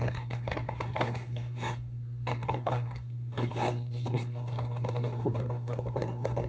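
Scissors cutting out paper circles: faint, irregular snips and paper rustling, over a low steady hum.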